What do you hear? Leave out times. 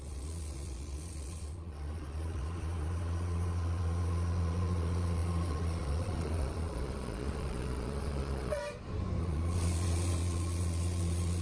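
Bus engine heard from inside the cabin, running steadily as the bus drives along.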